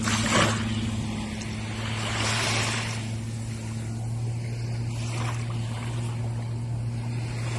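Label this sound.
boat engine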